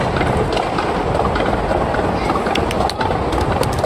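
Skateboard rolling down a run of shallow concrete steps: a steady rolling rumble with scattered clacks as the wheels drop off the step edges, and running footsteps alongside.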